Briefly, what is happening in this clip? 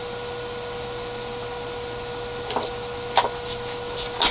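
Small hard-plastic clicks and taps as the launcher of a Transformers R.I.D. Scourge toy is worked by hand, scattered and irregular.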